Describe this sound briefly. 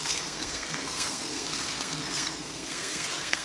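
Beef and snow peas frying in oil in a pan, a steady sizzle with irregular short knocks and scrapes of stirring.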